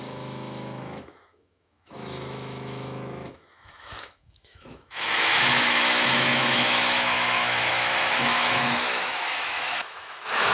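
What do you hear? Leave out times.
Motorized sprayer pump running while termiticide hisses out of a long spray lance.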